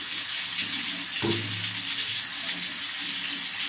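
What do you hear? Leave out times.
A thin stream of water from a bathroom tap falling steadily into a ceramic washbasin: a constant splashing hiss.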